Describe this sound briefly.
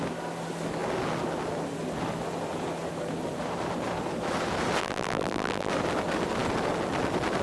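Motorboat under way: the engine holds a steady low drone, with water rushing along the hull and wind buffeting the microphone in gusts.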